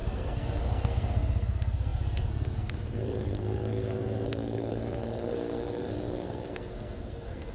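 Motorcycle engine passing close by, loudest about one and a half seconds in, then holding a steady note that fades near the end.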